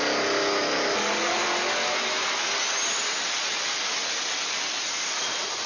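Devel Sixteen quad-turbo V16 engine running hard on a dyno: a loud, steady rushing roar. A high whistle rises about two and a half seconds in and falls away near the end.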